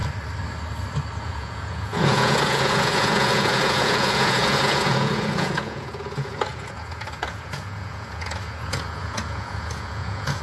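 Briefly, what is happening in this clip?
Cement-brick yard machinery: a concrete mixer's motor runs with a steady low drone and scattered clanks.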